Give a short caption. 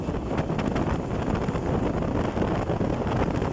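Motorcycle being ridden along a road, its engine running under a loud rush of wind on the microphone.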